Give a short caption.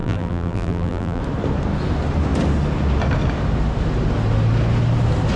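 Steady rumble of road traffic passing close by, with a few sharp clinks of kitchen utensils.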